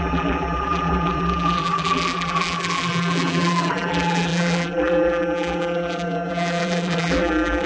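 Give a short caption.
Yamaha R1 RN65's inline-four engine run on a motorcycle dyno for a tuning measurement.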